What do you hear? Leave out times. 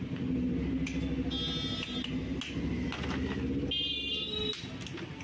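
A motor runs steadily underneath everything.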